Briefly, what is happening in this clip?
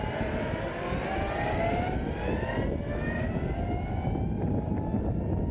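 Energica EsseEsse9 electric motorcycle's motor whining, the whine rising in pitch in a few successive sweeps as the bike picks up speed, over a steady low rush.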